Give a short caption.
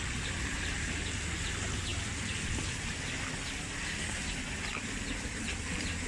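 Outdoor country ambience: birds calling over a steady high-pitched hiss.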